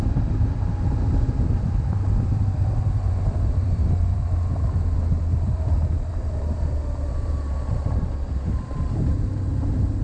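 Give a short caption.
BMW GS motorcycle's boxer-twin engine running on the road, its note rising and falling several times with the throttle.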